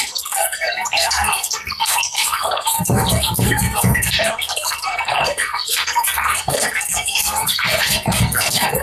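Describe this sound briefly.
A small paint sponge dabbing and scrubbing white vinyl paint onto a bare wooden cutting board: a close, dense, irregular scratchy patter.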